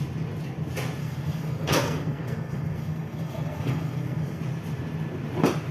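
A steady low machine hum, with a few short soft knocks and rustles as a sheet of puff pastry dough is folded by hand, about half a second in, one and a half seconds in and near the end.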